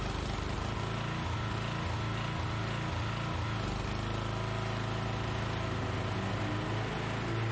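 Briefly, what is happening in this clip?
Toro Wheel Horse 210-5 lawn tractor engine surging at high idle with no load, its speed hunting up and down.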